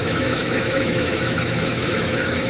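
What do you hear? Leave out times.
Tap water running steadily into a bathroom sink while the face is washed by hand.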